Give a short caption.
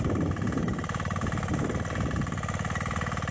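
KisanKraft KK-CI300D 6 HP power weeder engine running steadily under load as its tines till the soil.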